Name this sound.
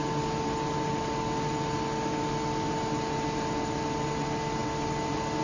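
air compressor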